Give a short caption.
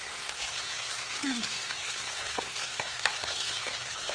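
Stir-fried noodles sizzling in a hot frying pan as they are tossed and stirred with a wooden spatula, the spatula knocking and scraping against the pan.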